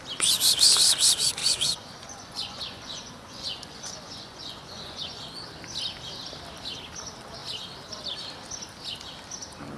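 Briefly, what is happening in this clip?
Kittens and their mother eating wet cat food from a plastic container, with soft chewing and smacking and small birds chirping in the background.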